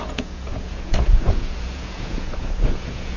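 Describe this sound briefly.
Juki DNU-1541S industrial walking-foot sewing machine stitching a zipper onto upholstery fabric.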